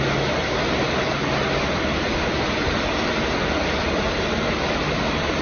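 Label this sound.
machine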